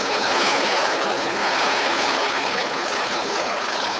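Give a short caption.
Saab 340 taxiing on its two General Electric CT7 turboprops.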